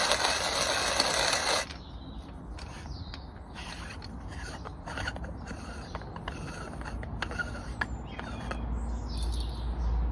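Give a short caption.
Hand-cranked coffee grinder grinding beans.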